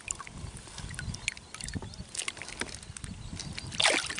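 Lake water lapping and dripping around a kayak, with a low rumble of wind on the microphone. About four seconds in there is a short splash as a rainbow trout is let go back into the water.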